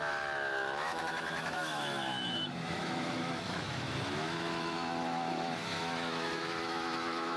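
Several motorcycles and scooters passing close by in a convoy, their engines rising and falling in pitch as they rev and go past, then steadier from about halfway through.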